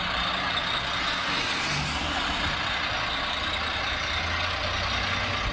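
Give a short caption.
Highway traffic passing: a steady rush of engine and tyre noise with a low rumble.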